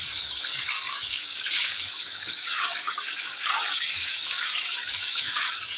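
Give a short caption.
Chicken masala sizzling and bubbling in a pan: a steady hiss with scattered pops and crackles, as a wooden spatula stirs and scrapes through the pieces.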